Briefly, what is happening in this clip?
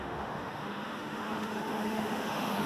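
Road traffic: a car passing.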